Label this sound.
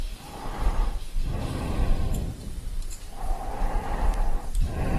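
breathing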